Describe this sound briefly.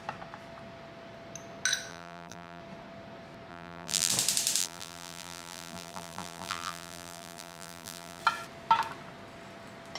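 A spatula scraping and tapping a frying pan while a tapioca crepe is spread and cooked.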